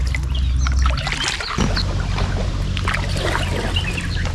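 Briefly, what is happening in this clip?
Canoe paddles dipping and splashing in the water stroke after stroke.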